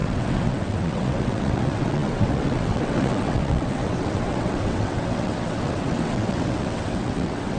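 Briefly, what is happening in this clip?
Steady noise of large ocean surf breaking, with wind on the microphone.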